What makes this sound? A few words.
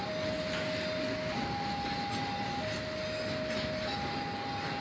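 level crossing alarm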